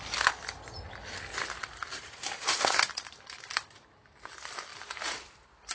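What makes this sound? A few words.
rustling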